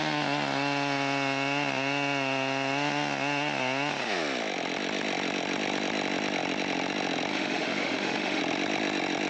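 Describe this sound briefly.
Husqvarna two-stroke chainsaw at full throttle.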